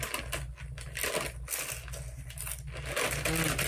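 Crunching of Doritos tortilla chips being chewed, mixed with the crinkle of the plastic chip bag as a hand rummages in it.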